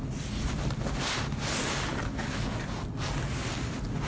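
Supermarket background with a steady low hum, overlaid by rushing, rustling handling noise on the phone's microphone as it moves over a shopping basket, with a brief louder swell about a second in.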